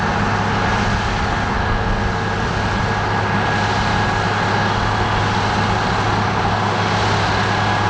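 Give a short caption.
Heavy construction machine's diesel engine running steadily.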